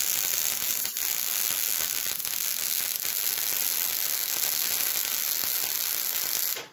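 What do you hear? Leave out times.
MIG welder arc crackling while laying weld runs on sheet-steel patch panels of a cab door frame.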